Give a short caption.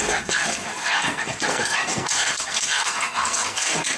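Norfolk terriers whining and whimpering in many short, high cries, excited at greeting their returning owner.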